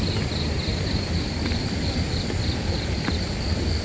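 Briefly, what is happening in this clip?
Crickets chirping steadily in a high, even trill, with a low rumble underneath.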